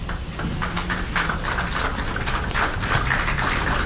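Scattered applause from a small group: many sharp, irregular hand claps that thicken about a second in, over a low steady hum.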